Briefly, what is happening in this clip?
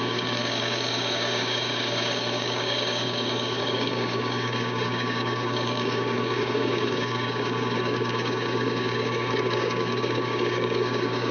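Drill press motor running steadily while an end mill cuts into a diecast toy car's metal chassis.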